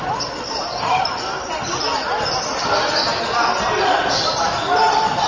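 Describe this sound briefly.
Basketball dribbled on a hardwood gym floor during live play, with players' and spectators' voices echoing in the large hall.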